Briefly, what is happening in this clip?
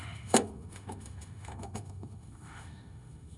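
Screwdriver clicking and scraping on the small hold-down screws of a fuel pump's top cover as they are loosened, with light knocks from handling.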